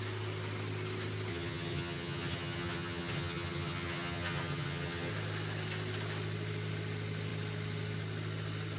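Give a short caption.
Snack food extrusion line running, its electric drive motors and rollers giving a steady low hum with a constant high hiss over it.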